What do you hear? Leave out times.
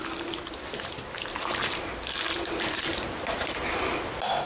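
A plastic spoon stirring a thick, wet mix of ground beef, diced potatoes, corn and cheese in a slow cooker crock, scraping and sloshing.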